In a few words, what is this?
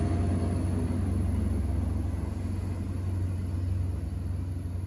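diesel train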